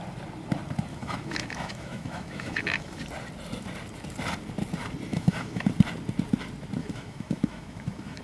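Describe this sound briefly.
Hoofbeats of a Holsteiner mare cantering on a sand arena: a continuous run of soft, dull thuds, with sharper clicks here and there.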